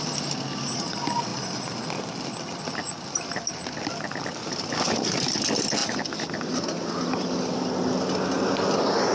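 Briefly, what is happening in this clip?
Mountain bike rolling over a dirt and gravel trail: tyre crunch and small rattles.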